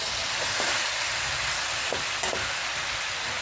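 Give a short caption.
Cabbage, onion and pork sizzling in a steel wok while a metal spatula stirs and tosses them, with sharp clicks and scrapes of the spatula against the wok.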